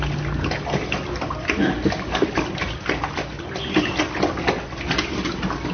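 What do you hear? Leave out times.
Piglets eating soaked bran mash from a trough: busy wet slurping and chomping.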